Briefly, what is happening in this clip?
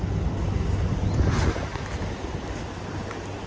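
Kenworth W900L heavy-haul truck's diesel engine idling with a steady low hum, with wind on the microphone.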